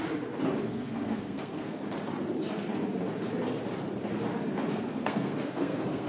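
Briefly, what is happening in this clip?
Footsteps and shuffling of a group of visitors going down a stairwell, many steps overlapping over a steady crowd noise.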